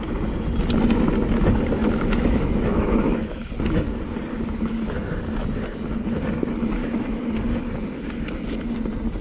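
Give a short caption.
Mountain bike riding down a rough trail, with wind on the camera and the bike rattling over the ground.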